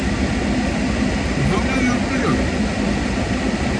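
Steady low rumble of a car's cabin, heard from inside the car, with faint voices murmuring about halfway through.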